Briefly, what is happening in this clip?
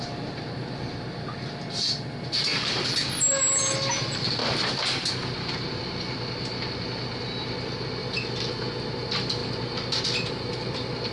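Inside a Mercedes-Benz O 530 Citaro city bus under way: a steady engine hum with body and fittings rattling.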